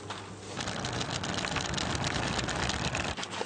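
Wheels of a rolling shopping basket rattling over a hard store floor, heard close through a camera mounted on the basket. The rattle starts about half a second in and stops just before the end.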